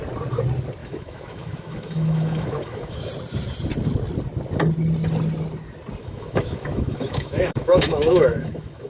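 Spinning reel being cranked against a hooked fish that is pulling, over a steady bed of water and wind noise on a boat. A short vocal sound comes about a second before the end.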